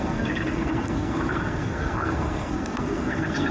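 Steady low rumble of a Boeing 747-400's jet engines at take-off power as it rolls down the runway, with small birds chirping and trilling over it and a single sharp click about two and a half seconds in.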